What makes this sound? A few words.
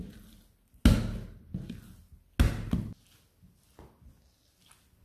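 dough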